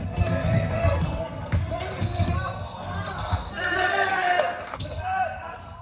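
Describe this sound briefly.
Basketball bouncing on a hard indoor court floor during a game, in sharp repeated knocks.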